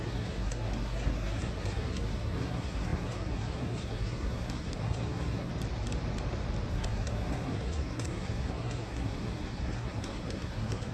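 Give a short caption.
N scale model freight train of boxcars and piggyback flatcars rolling past on the track: light, irregular clicking of the wheels over the rails over a steady low hum.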